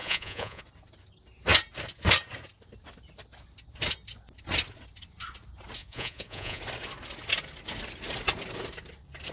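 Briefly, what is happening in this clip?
Metal clanks, clicks and ratcheting from a shop engine hoist with an engine hung on its chain as the hoist's hydraulic jack handle is pumped.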